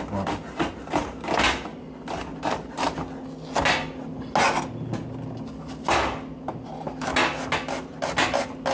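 Large kitchen knife slicing onion on a wooden cutting board: each cut ends in a sharp knock of the blade on the wood, at an uneven pace, coming faster near the end.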